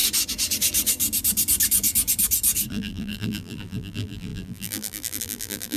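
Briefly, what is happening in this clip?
Hand sanding and rubbing on steel hand-vise parts in two loud scraping bursts.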